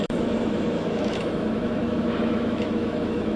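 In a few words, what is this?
machine hum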